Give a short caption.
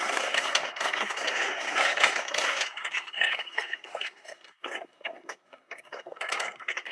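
Shopping cart rolling and rattling across a store floor.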